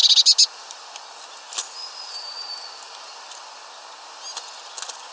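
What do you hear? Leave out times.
Small songbirds calling at a peanut feeder.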